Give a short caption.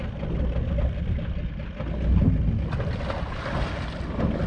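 Wind buffeting the microphone on a boat at sea, over the low, steady rumble of the boat's engine and water against the hull.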